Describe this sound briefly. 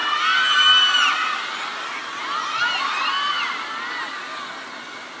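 Concert audience of fans shouting and cheering between songs: many high voices call out over one another.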